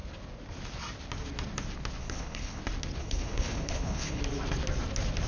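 Chalk writing on a blackboard: a quick, irregular run of taps and scratches from the chalk, starting about half a second in.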